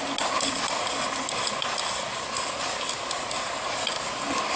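Small Phillips screwdriver tightening the screw of a screw-terminal block on an L298 motor controller board, clamping motor wires: faint, irregular clicks of the driver tip in the screw head, a few louder ones near the end.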